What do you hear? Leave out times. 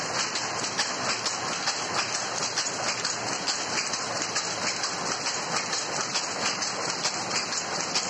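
Power loom with a lappet device running steadily while weaving nylon kotta fabric: a loud, fast, even mechanical clatter of the beating sley and picking motion that never lets up.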